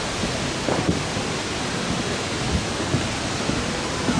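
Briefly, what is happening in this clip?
Steady, even rushing of Fukuroda Falls, a large waterfall, with a few dull low thumps.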